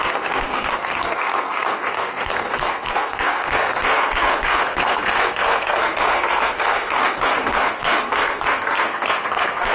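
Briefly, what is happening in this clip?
Audience applauding.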